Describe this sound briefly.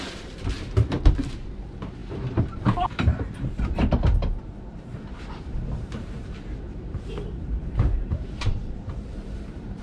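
Handling noises from a sleeper-train berth being made up: irregular knocks and clunks, bedding in plastic bags rustling, and a couple of sharper thumps as the metal berth rail and mattress pads are handled, over a steady low hum.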